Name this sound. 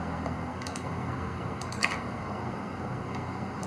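computer keyboard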